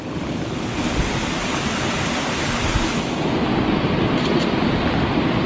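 Mountain stream water rushing steadily over rocks, an even hiss that thins a little in its highest part about halfway through.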